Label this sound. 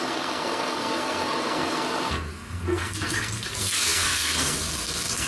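gas torch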